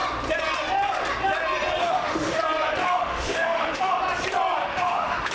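A small live wrestling crowd and the people around the ring shouting and yelling over one another, with a few sharp knocks mixed in.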